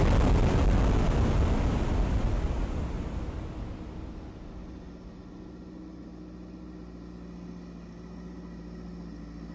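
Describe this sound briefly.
Heavy diesel machinery running steadily, a backhoe loader working with tipper trucks.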